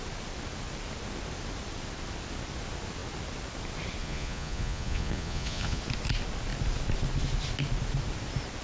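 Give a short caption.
Steady hiss of the recording microphone.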